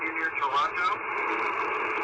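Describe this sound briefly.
Single-sideband receiver audio from a Yaesu FT-710 on the 40-meter band. A steady hiss of band noise is squeezed into a narrow telephone-like band, crackling with static. A weak, garbled voice from the distant station comes and goes through it.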